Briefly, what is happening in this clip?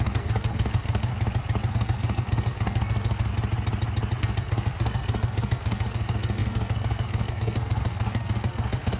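1940 Harley-Davidson Knucklehead's overhead-valve V-twin engine running steadily at idle, a fast, even lope of exhaust pulses.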